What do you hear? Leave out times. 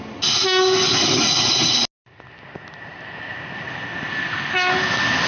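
Train horns and passing trains in three short clips.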